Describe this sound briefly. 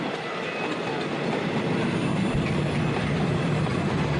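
Diesel railcar of the State Railway of Thailand sounding its horn.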